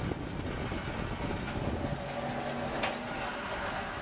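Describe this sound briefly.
Electric wire stripping machine running steadily while thin wires are fed through its rollers.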